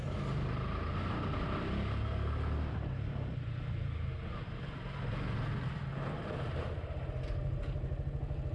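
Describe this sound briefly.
Motorcycle engine running at low road speed with a steady low throb, its revs shifting now and then.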